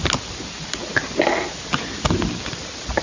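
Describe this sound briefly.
Scattered faint clicks and taps from a homemade cardboard hook machine being worked by hand.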